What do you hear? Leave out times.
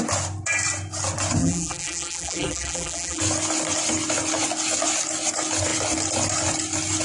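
Kitchen handling sounds: a metal fork scraping and clinking in a plastic tub of ground meat, and a gas stove's burner knob being turned and lit.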